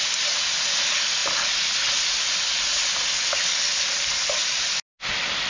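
Cubes of steak sizzling in olive oil in a nonstick frying pan as they are stirred with a spoon: a steady hiss with a few faint ticks. The sound cuts out to silence for a moment about four and a half seconds in.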